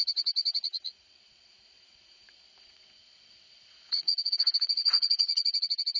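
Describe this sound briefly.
A nesting killdeer giving its rapid, high-pitched pulsed trill, close and loud.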